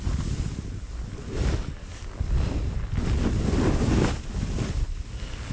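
Wind buffeting the microphone: a loud low rumble that surges and eases in gusts, with brief hissing rushes, the strongest about three and a half seconds in and just before the end.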